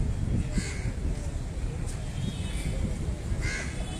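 A bird calling twice, two short calls about three seconds apart, over a steady low background rumble.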